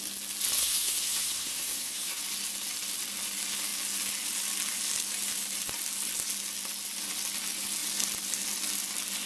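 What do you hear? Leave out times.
Irish bacon rashers, sausages and white pudding sizzling in a little olive oil in a non-stick frying pan.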